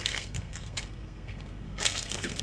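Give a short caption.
Plastic packaging crinkling in irregular bursts as a label-tape cassette is unwrapped and handled.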